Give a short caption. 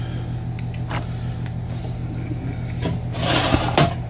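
A metal roasting pan slid back across a glass-top stove.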